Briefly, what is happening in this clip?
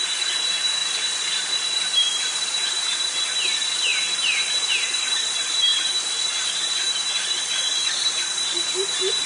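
Cicadas and crickets singing: a steady high-pitched whine that never breaks.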